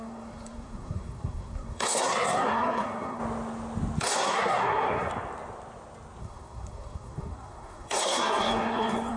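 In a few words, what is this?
pistol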